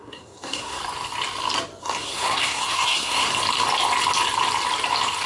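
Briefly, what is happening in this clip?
Small handheld battery frother whirring as it whisks liquid in a plastic measuring jug, mixing so the musk dissolves into the perfume liquid.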